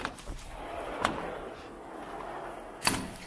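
Panels of a multi-panel sliding glass patio door being unlatched and rolled open along the track: a steady rolling rumble with a sharp click partway through, ending in a knock as the panels stack against the last door.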